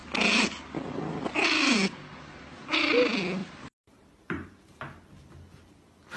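An animal crying out three times, about a second apart. Each call is a drawn-out wail falling in pitch. After the third call only a few faint taps follow.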